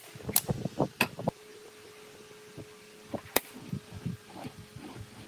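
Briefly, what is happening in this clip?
Irregular light knocks and a few sharp clicks of handling work.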